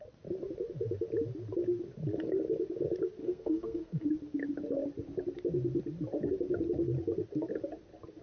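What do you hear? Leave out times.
Muffled underwater noise picked up by a submerged camera.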